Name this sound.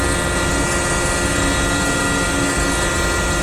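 hum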